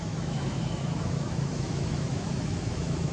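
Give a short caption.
A steady low rumble, mechanical in character like distant motor traffic.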